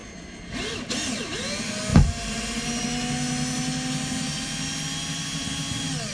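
Cordless drill driving a screw through a steel L bracket into a carpeted plywood floor. The motor speeds up and slows a few times under the trigger, with a sharp knock about two seconds in, then runs steadily for about four seconds and winds down near the end.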